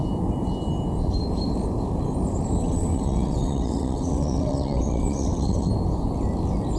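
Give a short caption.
Outdoor ambience.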